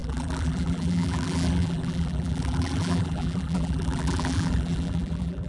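A motor vehicle's engine running loudly nearby, with a steady low hum and repeated surges as it revs, easing off a little near the end as it moves away.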